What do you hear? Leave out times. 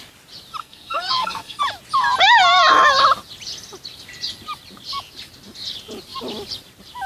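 Young Rhodesian Ridgeback puppies whining and whimpering.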